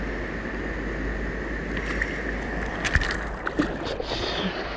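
Steady rushing of river water, with a hooked ayu splashing at the surface a few sharp times about two and a half to three and a half seconds in.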